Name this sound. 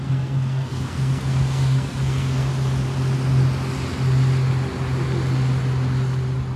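motorboat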